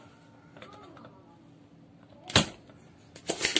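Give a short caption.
Spring-loaded desoldering pump (solder sucker) snapping as its plunger is released to pull molten solder from the capacitor leads on a circuit board. There are about a dozen sharp clicks at irregular intervals, some in quick pairs, with lighter clicks from handling in between.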